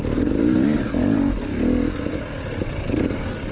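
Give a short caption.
Enduro dirt bike engine being ridden over rough, rocky ground.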